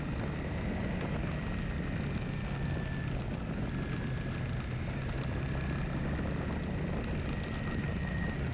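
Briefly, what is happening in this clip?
Motorcycle engine running steadily at cruising speed on a wet road, under a constant rush of wind and road noise. A thin high whine drifts slightly up and down in pitch.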